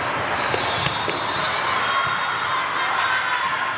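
Busy echoing hall during volleyball play: a steady hubbub of many voices with the thuds of balls being struck and bouncing, and a couple of sharp ball hits about a second in.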